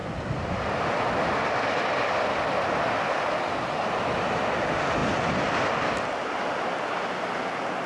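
Sea surf washing in over a sandy beach: a steady rush of water that swells about half a second in and eases off near the end, with wind rumbling on the microphone.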